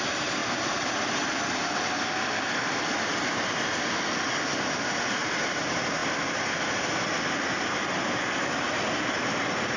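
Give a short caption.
Airbus EC135 rescue helicopter's twin turboshaft engines running on the ground during start-up, main rotor turning.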